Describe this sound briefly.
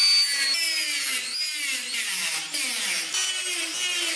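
Handheld rotary tool with a small abrasive cut-off disc cutting notches into steel.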